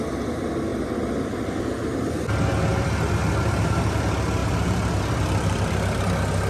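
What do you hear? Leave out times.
New Holland 3630 three-cylinder diesel tractor engine running steadily under load while pulling a straw reaper through stubble, with a steady mechanical whine above the engine note.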